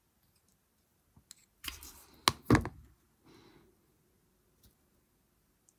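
Close-up handling of small craft pieces and tools on a cutting mat: a rustle about one and a half seconds in with two sharp clicks in quick succession, then a softer rustle, otherwise quiet.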